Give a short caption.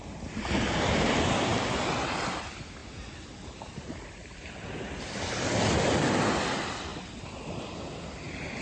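Small waves washing up onto a sandy beach: four swells of surf that rise and fall.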